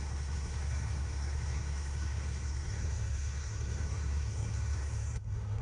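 1968 Case 580CK's 188 four-cylinder diesel engine running steadily with a fast, even beat, with a momentary drop about five seconds in. It is running for the first time in almost 20 years, after a fuel starvation fault.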